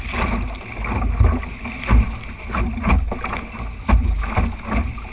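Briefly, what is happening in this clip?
Wind buffeting the microphone of a camera mounted on a small sailing dinghy, with water rushing and splashing along the hull as the boat sails. The wind on the microphone comes and goes in uneven gusts.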